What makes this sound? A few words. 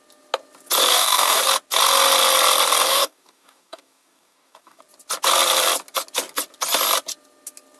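electric drill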